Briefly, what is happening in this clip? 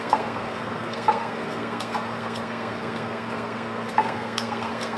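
Scattered light clicks and ticks from a metal can of condensed milk, and a wire whisk held against it, being handled over a plastic mixing bowl as the milk is poured.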